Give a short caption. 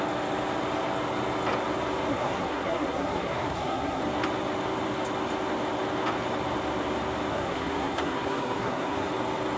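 Poreba TPK-80/3M heavy-duty engine lathe running with a steady hum from its drive.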